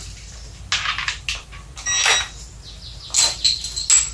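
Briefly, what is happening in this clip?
Scattered faint clinks and knocks of hand tools against metal exhaust parts, a few with a short metallic ring.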